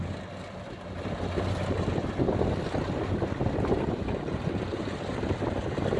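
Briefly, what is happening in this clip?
Kubota DC60 combine harvester's diesel engine running as the machine cuts lodged rice.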